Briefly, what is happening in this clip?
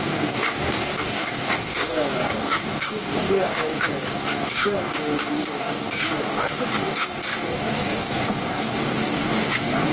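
A metal spatula scraping and clicking rapidly against a hot iron tawa as eggs are chopped and stirred, over the sizzle of the eggs and fish frying.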